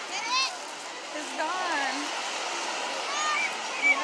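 Busy beach ambience: a steady rushing noise with short snatches of voices over it.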